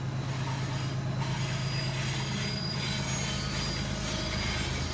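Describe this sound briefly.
Freight train of Sultran sulphur gondola cars rolling across a short railway bridge: a continuous rumble of steel wheels on rail over a low hum.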